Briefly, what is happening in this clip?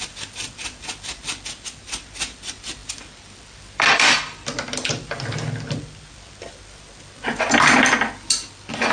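Metal clinks and clatter of hand work on a stopped mini lathe set up for milling: tools and parts knocking against the steel slide, chuck and aluminium swarf, in irregular sharp knocks.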